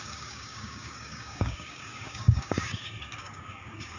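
Water poured into a hot pan of chicken heart masala, with a steady hiss from the pan, then a spatula stirring it with a few knocks against the pan near the middle.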